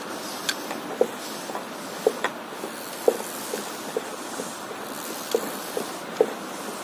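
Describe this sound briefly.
Small waves lapping against an inflatable stand-up paddleboard.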